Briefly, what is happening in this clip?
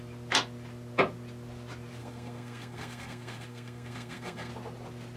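A brush wet with lacquer thinner scrubbing bare steel car body panels.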